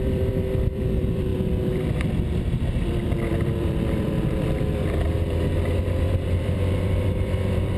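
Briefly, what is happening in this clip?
Small motorbike engine running on the road at speed, heard close with wind rushing over the microphone.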